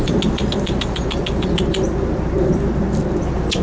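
Quick tongue clicks made to call a squirrel: a fast run of sharp clicks, about seven a second, that pauses in the middle and starts again near the end, over a steady low background noise.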